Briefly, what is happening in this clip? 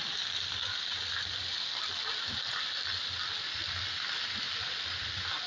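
Heavy rain falling on a wet street: a steady hiss of drops spattering on the pavement and puddles.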